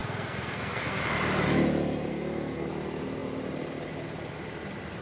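A motorbike passing by on the road: its engine grows louder, is loudest about one and a half seconds in, then drops in pitch and fades away.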